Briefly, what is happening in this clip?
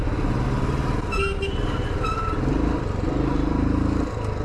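Royal Enfield Standard 350's single-cylinder engine running steadily under way in traffic, with vehicle horns honking in short blasts.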